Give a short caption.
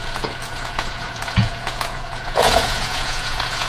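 Sliced onions and bell peppers sizzling in hot oil and chicken drippings in a skillet at medium-high heat: a steady frying hiss with a few sharp clicks and pops scattered through it.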